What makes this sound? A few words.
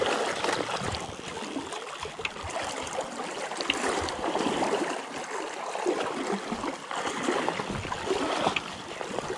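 river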